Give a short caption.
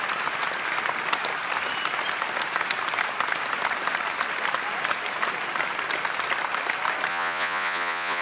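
Large theatre audience applauding steadily: dense, unbroken clapping.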